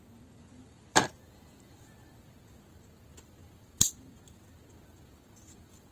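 Two sharp clicks, about three seconds apart, from small metal drill parts and a screwdriver being handled during disassembly. Between them there is only faint background.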